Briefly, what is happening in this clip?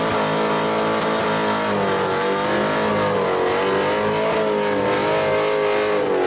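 Muscle car engine held at high revs in a burnout, the revs wavering up and down while the rear tyres spin and squeal.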